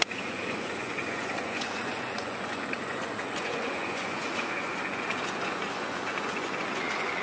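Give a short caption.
A ride-on miniature railway train's cars rolling past steadily, wheels clicking over the rail joints, with a steady high-pitched whine that wavers slightly in pitch.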